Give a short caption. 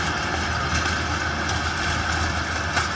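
Yanmar YT490A tractor's diesel engine running steadily while its rotary tiller works the soil, with a few short knocks.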